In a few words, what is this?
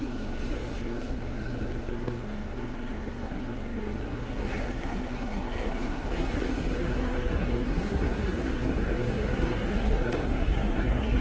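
car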